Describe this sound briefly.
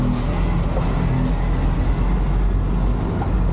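JAC truck's engine running steadily as the truck drives slowly, heard from inside the cab.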